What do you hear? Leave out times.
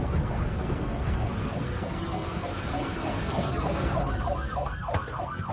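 Police car siren wailing in a fast yelp.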